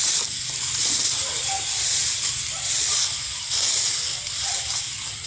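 Feet pushing through dry grass and stubble: a high rustling hiss that swells and fades irregularly. Two faint short tones sound about one and a half and four and a half seconds in.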